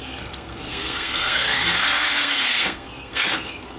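Cordless drill driving a square-head screw into a wooden board. It winds up over about two seconds with a rising whine and stops, then gives one brief second pulse about half a second later.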